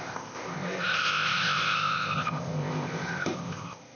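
Small motor scooter riding up and stopping. It runs with a steady low drone, with a high squeal for about two seconds as it brakes, and its sound dies away just before the end.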